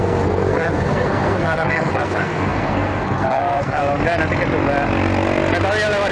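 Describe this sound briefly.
Street traffic, motorcycles and cars passing along a busy road, as a steady rumble under a man's voice.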